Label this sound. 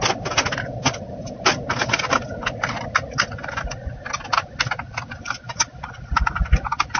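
screwdriver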